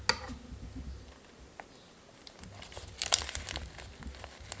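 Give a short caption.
Sheets of crisp roasted nori crinkling and crackling as they are handled and wrapped around spoonfuls of sushi bake, with a few sharp clicks of a metal spoon against the metal baking pan.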